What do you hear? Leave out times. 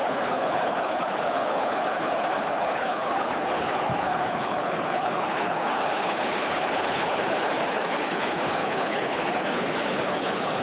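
Steady noise of a large football stadium crowd, an even wash of many voices with no single sound standing out.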